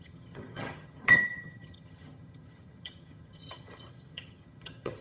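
Tableware clinking on a table: one sharp clink with a short ring about a second in, then a few faint taps and knocks, over a low steady hum.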